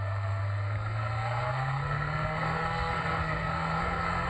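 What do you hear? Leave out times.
BMW S1000RR's inline-four engine running hard at high revs on track, with wind noise.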